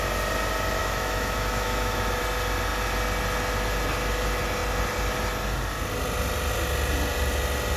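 Ice rink refrigeration plant machinery, its pumps and motors, running steadily: a constant machine noise with several steady tones over it.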